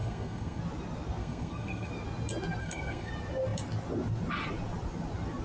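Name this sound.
computer mouse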